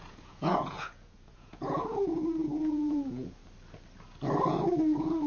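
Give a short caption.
Whippet 'talking': three drawn-out, wavering grumbling howls.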